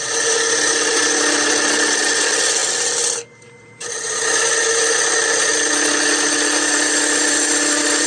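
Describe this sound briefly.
Turning tool cutting into a spinning ash bowl blank on a wood lathe, a steady rasping shear in long passes.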